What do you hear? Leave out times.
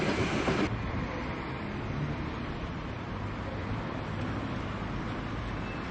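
A city train passing close by.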